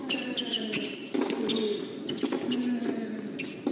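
Tennis rally on an indoor hard court: sharp racket-on-ball strikes about once a second, with tennis shoes squeaking on the court between shots.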